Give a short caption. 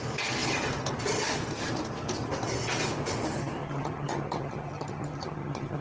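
Scattered clicks and knocks of hands and a tool working on the terminal blocks of an elevator control cabinet while the U, V, W motor wires are being swapped, over a steady low hum.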